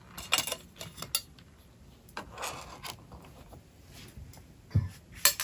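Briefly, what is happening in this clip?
A screwdriver and small metal parts being worked inside an opened iBook clamshell laptop as its RAM shield is unscrewed and lifted off: scattered light clicks and scrapes.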